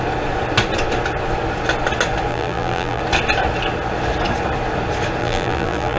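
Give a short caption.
Scattered light clicks and scrapes of a DVD drive's circuit board being worked loose from its sheet-metal chassis by hand and its ribbon cables unplugged, over a steady low hum.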